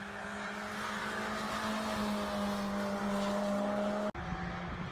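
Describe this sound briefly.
Road cars driving past one after another on a wet race track, among them a BMW Z4 roadster and an Audi A6 Avant.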